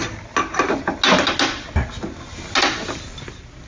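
A metal dispense lever clicking and scraping against the inside of a freezer's stainless steel barrel as it pries out the rear shaft seal. There are about eight sharp metallic clicks in the first three seconds, then it goes quieter.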